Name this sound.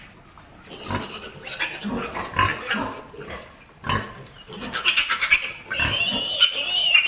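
pig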